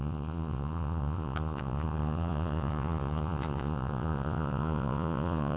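Steady low hum of an engine running, with a few faint clicks over it; the hum drops off abruptly near the end.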